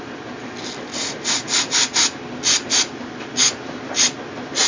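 Aerosol can of mass airflow sensor cleaner sprayed in about a dozen short hissing puffs, two to three a second, starting about a second in, cleaning dirt and oil from a cordless tool motor's coil windings.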